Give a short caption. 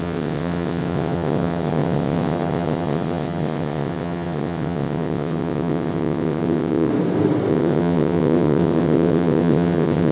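Car wash dryer blowers rushing steadily, heard from inside the car as they blow the water drops off the windshield.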